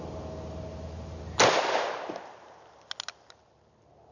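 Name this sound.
revolver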